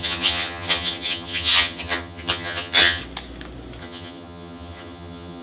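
Foil pouch of hot chocolate mix crinkling and crackling as it is opened by hand, with two sharper crackles about two and three seconds in.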